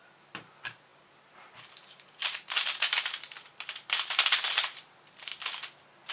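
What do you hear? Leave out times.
X-Man Bell magnetic pyraminx being turned fast by hand.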